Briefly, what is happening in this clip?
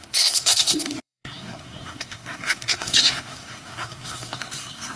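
Baby pigtail macaque crying out in shrill, bleat-like cries.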